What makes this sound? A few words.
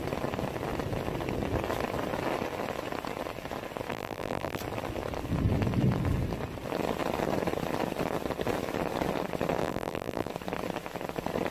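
rain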